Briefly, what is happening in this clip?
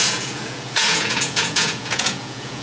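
Metal oven rack and baking tray being pulled out with a casserole dish on them.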